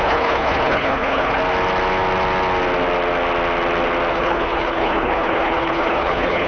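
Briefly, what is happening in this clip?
Two-stroke engine of a Buccaneer II amphibious ultralight, picked up loud through the radio headset microphone on the landing approach. It runs steadily.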